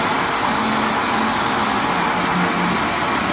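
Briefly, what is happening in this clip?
Howa engine lathe running on test, its spindle and headstock gearing turning steadily with a constant low hum.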